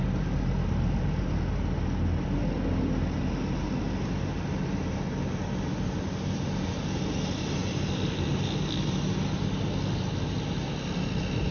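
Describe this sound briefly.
Road traffic heard from a moving vehicle: a steady rumble of engine and tyre noise.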